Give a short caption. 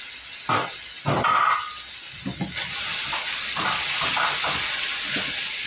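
Cut vegetables sizzling and frying in a hot wok as they are tipped in and stirred.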